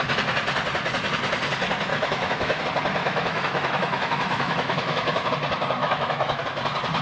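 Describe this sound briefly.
A train running on the rails: a fast, even clatter that holds steady.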